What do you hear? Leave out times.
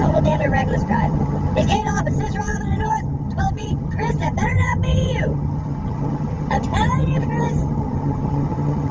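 Steady engine and road drone inside a semi-truck cab at highway speed, with a person's voice over it throughout.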